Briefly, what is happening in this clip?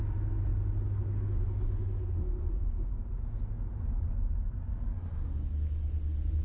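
1966 Ford Galaxie 500 under way, its 352 V8 and the road noise making a steady low drone.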